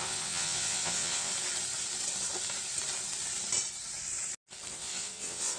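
Small dried fish (kachki shutki) sizzling as they fry in hot oil in a metal wok, with a spatula scraping and stirring them. The sizzle cuts out for a moment about two-thirds of the way through, then carries on a little quieter.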